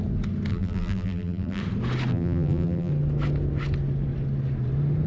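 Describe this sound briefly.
Boat motor running steadily.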